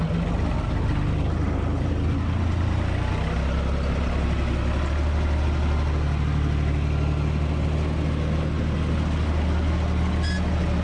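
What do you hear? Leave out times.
UTB 445 tractor's three-cylinder diesel engine running steadily, heard from inside its cab as the tractor drives slowly over tilled ground.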